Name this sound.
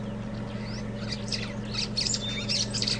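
bird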